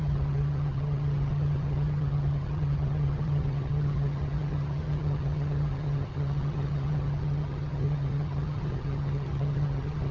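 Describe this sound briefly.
Steady flight-deck noise of an Airbus A319 in descent with its engines at idle thrust: a constant rush of air with a steady low hum beneath it.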